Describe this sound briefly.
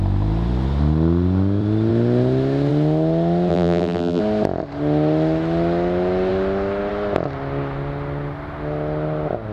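VW Golf Mk7 GTI Performance's turbocharged 2.0-litre four-cylinder with the mid resonator deleted.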